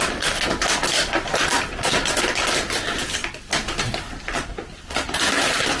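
Plastic sweet packet of Maltesers being handled and opened: a quick, irregular run of crinkles and clicks that thins out after the first few seconds.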